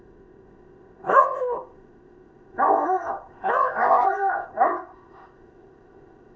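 Beagle barking in play while wrestling another dog: about five drawn-out barks, each rising and falling in pitch, one alone and then four in quick succession.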